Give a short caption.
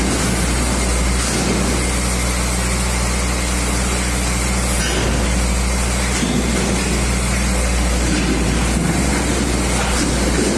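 KAMAZ truck's diesel engine running steadily with a low hum while it powers the truck-mounted hydraulic loader crane as the boom is worked.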